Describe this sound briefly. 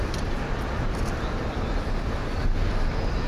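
City street ambience: a steady rumble of road traffic.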